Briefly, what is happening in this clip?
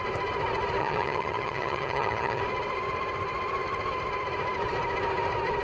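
Electric motor and gears of a Traxxas Summit radio-controlled truck whining as it drives.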